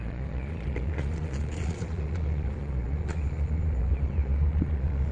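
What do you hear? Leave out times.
Outdoor wind rumbling steadily on the microphone, with a few short, soft knocks and rustles scattered through it.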